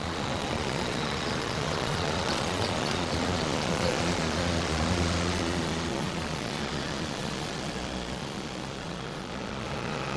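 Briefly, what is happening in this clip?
City street traffic noise that starts suddenly.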